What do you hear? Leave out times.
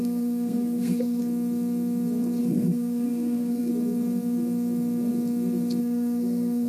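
Steady electrical mains hum: a low buzz made of several steady tones that holds at one level throughout.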